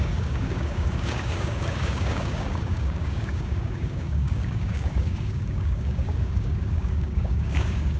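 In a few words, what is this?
lake waves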